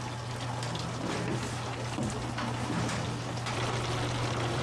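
Apple cider pouring from a filling machine's spouts into plastic gallon jugs, a steady splashing hiss over a steady low hum, with a few sharp knocks.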